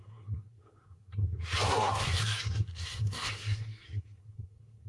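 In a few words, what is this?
rustling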